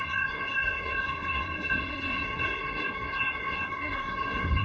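Grade crossing warning bell ringing steadily as the crossing gates come down, signalling an approaching light-rail train, over a low uneven rumble.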